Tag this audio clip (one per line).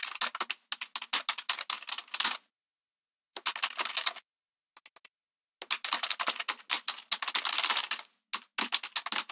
write
PC
keyboard
keystroke
typing